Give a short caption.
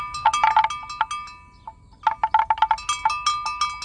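Bells worn by grazing water buffaloes, clanking irregularly as the animals feed and move, in uneven runs with brief lulls.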